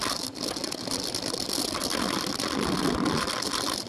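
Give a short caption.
Cyclo-cross bike rattling and clattering continuously as it is ridden over a rough dirt and gravel course, with tyre and ground noise, heard close up from a camera mounted on the moving bike. A few louder surges of clatter come over the rougher stretches.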